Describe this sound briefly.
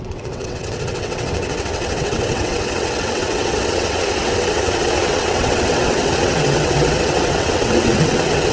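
Steady, dense mechanical noise with a fast, grainy rattle, like a machine running.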